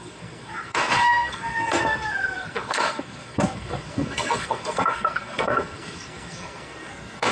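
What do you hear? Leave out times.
Wood being chopped by hand with a long blade.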